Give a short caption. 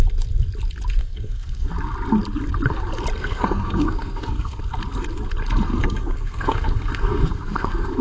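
Muffled underwater sound from an action camera held below the surface while snorkelling: water sloshing and gurgling over a low rumble.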